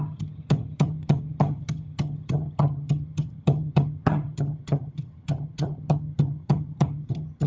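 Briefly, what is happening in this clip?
Pestle pounding chopped tomatoes, green chillies and coriander in a mortar to make green chutney.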